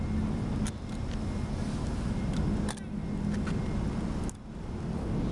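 A motor vehicle running nearby: a steady low engine hum over road noise that dips briefly about two-thirds of the way in. A few light clicks of plastic toys being handled.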